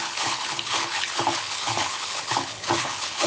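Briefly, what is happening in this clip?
Raw chicken drumsticks being squeezed and kneaded by a plastic-gloved hand in a bowl, working the fish sauce and pepper marinade into the meat.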